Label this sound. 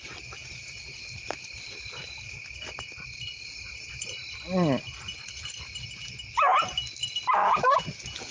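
hound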